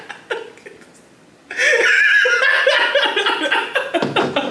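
Men laughing: a few short chuckles, a brief lull, then loud, sustained laughter from about one and a half seconds in.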